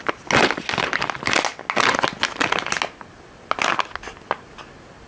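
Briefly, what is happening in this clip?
Plastic LEGO minifigure blind bag crinkling as it is handled and turned over in the fingers.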